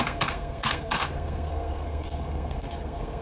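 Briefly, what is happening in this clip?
Computer keyboard typing: irregular keystrokes in short clusters, with brief pauses between them.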